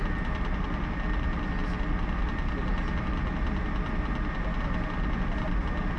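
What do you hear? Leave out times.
Interior of a JNR 113 series electric train pulling away from a station and gathering speed, with its traction motors and wheels on the rails running steadily.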